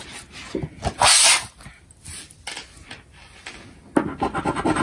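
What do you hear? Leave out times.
A coin scraping the coating off a paper scratch-off lottery ticket.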